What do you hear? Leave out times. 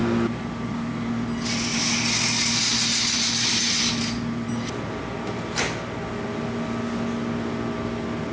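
Vaterra Slickrock RC rock crawler's electric motor and gears whirring as it drives over a tile floor.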